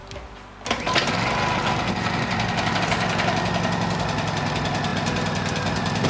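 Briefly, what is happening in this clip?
Honda EU2200i inverter generator being pull-started.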